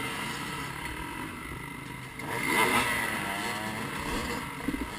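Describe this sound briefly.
Off-road dirt bike engines revving up and down on a steep rocky hill climb, the revs rising and falling constantly as throttle is worked and wheels lose grip.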